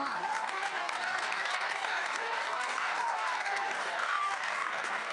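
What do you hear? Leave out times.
Spectators yelling and cheering runners on through the finishing sprint, many voices overlapping, with some clapping.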